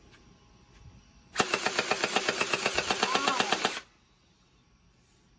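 Electric gel blaster firing one full-auto burst of about two and a half seconds, about nine rapid shots a second, then stopping abruptly.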